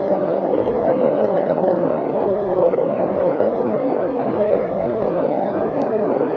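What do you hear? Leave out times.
A waterfall's loud, steady rush of water pouring over rocks, unbroken throughout.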